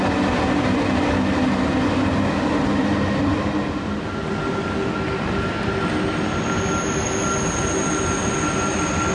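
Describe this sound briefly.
A single-deck TGV rolling along the platform, a dense rumble of wheels on rail with a low drone.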